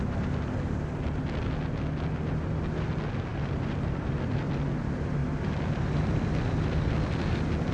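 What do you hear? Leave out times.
Bajaj Dominar 400's single-cylinder engine running hard at a steady pitch, with heavy wind rush, as the motorcycle overtakes a truck.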